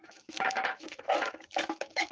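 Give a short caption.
Metal shears cutting a hole in the side of an empty tin can: irregular crunching snips through the thin sheet metal, with the can ringing briefly after some cuts.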